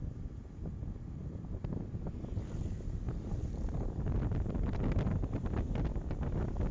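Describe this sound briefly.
Wind buffeting the microphone on a moving vehicle: a loud, gusty rumble with road and vehicle noise underneath.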